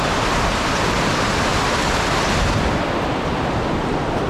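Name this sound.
river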